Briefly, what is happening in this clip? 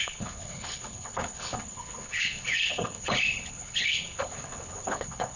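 Goats bleating.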